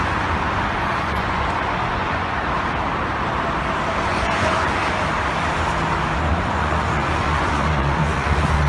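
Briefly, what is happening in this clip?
GO Transit diesel locomotive-hauled train pulling away, its engine and rail noise fading steadily into the distance.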